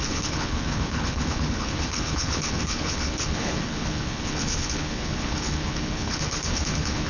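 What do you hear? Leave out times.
Felt-tip pen drawing on paper: short scratchy strokes in several spells with pauses between, over a low steady hum.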